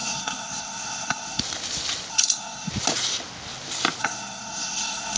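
Ratchet tie-down strap being pulled around a wooden beehive box: scattered clicks and knocks from the strap's metal hooks and buckle, the sharpest about two and a half seconds in.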